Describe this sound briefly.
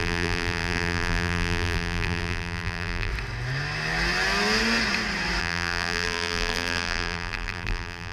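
Polaris Indy Trail 500 snowmobile's two-stroke engine running under throttle, its pitch rising and falling several times as the rider speeds up and eases off, with wind buffeting the helmet-mounted microphone.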